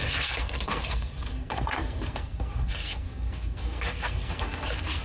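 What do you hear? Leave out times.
Paper leaflets and cardboard packaging being handled.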